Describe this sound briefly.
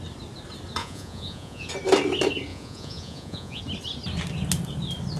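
A few light metal clinks and knocks as the lid is set on a small aluminium pot, with small birds chirping in the background.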